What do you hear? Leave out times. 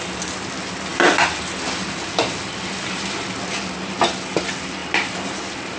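Wooden spatula stirring paneer and cashew powder in a stainless steel pan, knocking against the pan now and then.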